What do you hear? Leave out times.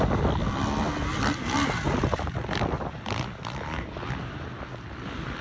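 450-class motocross bikes running on the track, engines revving, with wind rumbling on the microphone.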